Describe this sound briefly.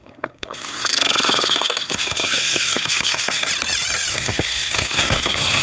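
A few scattered clicks and knocks.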